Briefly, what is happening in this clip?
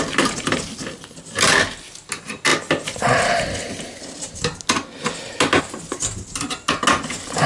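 Irregular light metallic clicks and taps of a screwdriver and gloved hands working on the CPU heatsink and its fan cable inside a small-form-factor PC case.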